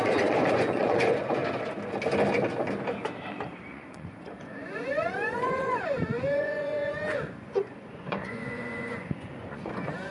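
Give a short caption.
Rocla electric reach truck working.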